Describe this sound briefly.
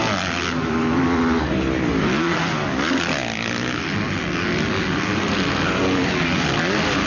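Motocross bikes racing on a dirt track, their engines revving up and down continuously as riders accelerate and shift through the corners.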